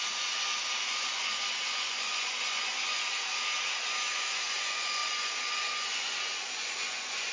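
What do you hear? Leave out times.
Electric polisher running steadily with a constant high motor whine, its foam pad buffing the clear coat on a guitar headstock.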